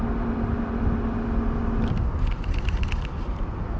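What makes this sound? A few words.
boat motor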